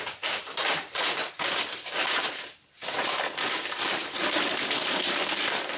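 Large glossy laminated plastic shopping bag rustling and crinkling as it is handled, unfolded and shaken out, with a brief pause about two and a half seconds in.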